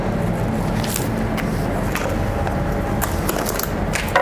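Steady low hum of restaurant-kitchen ventilation. Over it are light taps and crinkles from handling a plastic tub and its film cover, and a short ringing clink near the end.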